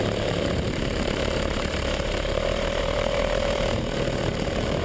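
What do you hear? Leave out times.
Paramotor engine and propeller running steadily in flight, heard close from the pilot's harness.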